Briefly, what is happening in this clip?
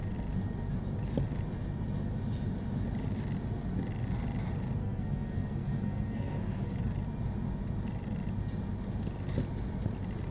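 Freight train cars rolling past steadily, a low rumble of steel wheels on rail, with a few sharp clicks.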